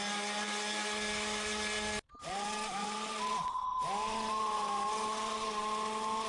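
Electric orbital sander running on an aluminum alloy wheel to strip its peeling clear coat. Its motor whine sags in pitch each time it is pressed onto the metal. The sound breaks off briefly a little before the middle.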